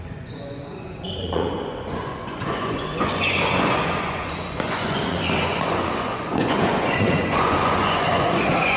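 Badminton rally in a large hall: sharp racket strikes on the shuttlecock every second or so, with short high squeaks of shoes on the court between them.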